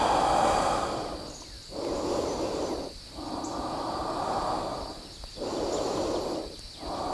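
A woman breathing audibly in slow, even breaths in and out, each lasting one to two seconds, while holding a yoga pose.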